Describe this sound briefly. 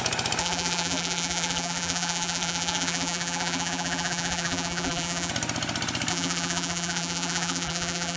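Two-wheel hand tractor's single-cylinder diesel engine running steadily as the tractor plows a flooded rice paddy.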